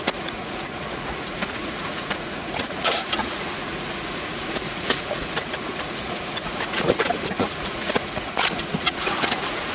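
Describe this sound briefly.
Yakisoba noodles, pork and vegetables sizzling steadily as they are stir-fried in a metal pan, with frequent clicks and scrapes of a turner and chopsticks against the pan.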